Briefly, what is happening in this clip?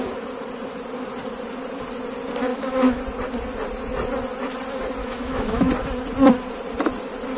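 Honeybees humming steadily around an opened hive that has just been smoked. A few sharp knocks come from the wooden hive parts being handled.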